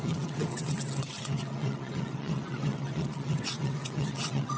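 A steady low engine rumble under the wet splashing and clinking of a greasy tapered roller bearing being scrubbed by hand in a metal basin of oil, with a brief high tone near the end.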